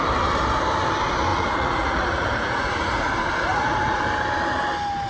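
Narrow-gauge steam locomotive blowing off a loud, steady hiss of steam sideways from low on its side, cutting off near the end. A steady high tone rises over the hiss about three and a half seconds in and slides down in pitch as it ends.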